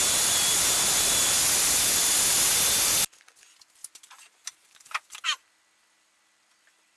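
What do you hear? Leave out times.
Handheld angle grinder with a sanding disc grinding down a wooden paddle blade: a loud, steady motor whine whose pitch dips and recovers slightly as the disc bites.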